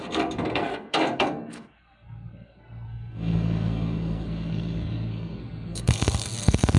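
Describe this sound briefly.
A steel chipping hammer strikes a fresh weld about a dozen times in quick succession, knocking off slag.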